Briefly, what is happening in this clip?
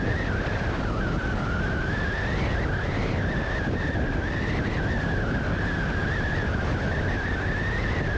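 Motorcycle riding at speed, heard from an onboard camera: heavy wind rush over the microphone with the engine running and a steady whine that wavers a little in pitch.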